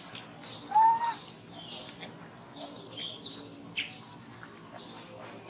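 Baby macaque giving one short, high squeaking call about half a second in, followed by a few much fainter chirps.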